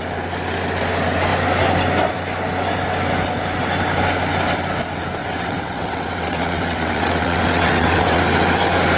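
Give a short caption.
Caterpillar crawler bulldozer's diesel engine running under load with a steady low drone as the blade pushes a mound of earth and brush.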